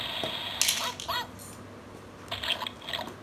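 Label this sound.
sound book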